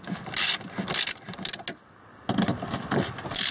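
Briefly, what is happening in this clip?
Socket ratchet wrench clicking in runs of quick clicks as the mounting bolts of a power window motor are turned on the door's window regulator, with brief pauses between runs.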